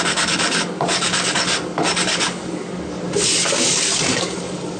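Wooden block scrubbing a steel kitchen-knife blade with wet coarse Kongo-to (#120) abrasive powder slurry: four gritty rasping strokes. Near the end, about a second of splashing water, louder than the scrubbing.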